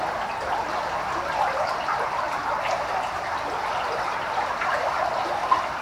water from the lake flow into tube
Lithuania, 23 November 2011, ~13:00